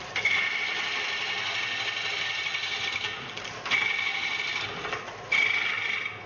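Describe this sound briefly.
Lathe tool cutting into a spinning ash bowl blank on a wood lathe, roughing out the outside of the bowl.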